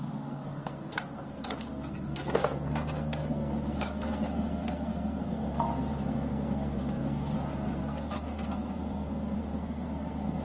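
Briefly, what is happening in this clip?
Kubota mini excavator's diesel engine running steadily while its hydraulic tree shear cuts branches, with scattered sharp cracks and snaps of breaking wood.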